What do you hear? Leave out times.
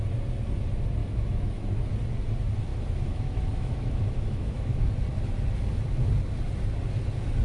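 Car driving on a rain-soaked highway, heard from inside the cabin: a steady low rumble of engine and tyres with the hiss of wet road and spray.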